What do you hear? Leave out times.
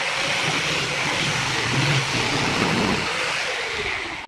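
Handheld angle grinder with a sanding disc sanding curved bent-wood chair strips.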